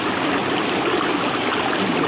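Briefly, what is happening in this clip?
Spring water falling steadily, a continuous even rush of water.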